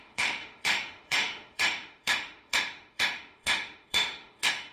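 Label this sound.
hammer on anvil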